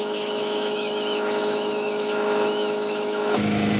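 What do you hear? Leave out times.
Pneumatic right-angle die grinder running at a high steady whine, its small disc grinding the sheet metal of a chrome aftermarket fan shroud with wavering squeals as it trims the shroud for fit.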